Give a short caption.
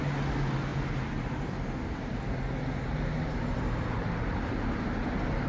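Road traffic on a multi-lane city street: cars driving past with a steady wash of engine and tyre noise, and a low engine drone from a nearby vehicle that comes and goes.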